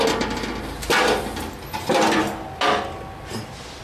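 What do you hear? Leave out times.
Old steel toolbox being opened and handled: the metal latch, lid and tray clank and scrape in a handful of sharp knocks.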